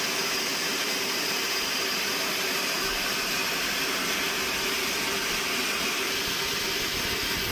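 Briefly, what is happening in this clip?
Large band sawmill running, its blade cutting lengthwise through a big log with a steady, hissing saw noise.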